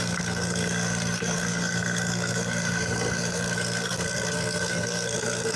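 Small electric AC vacuum pump running steadily, pulling the van's air-conditioning system down into a vacuum. A single sharp click about a second in.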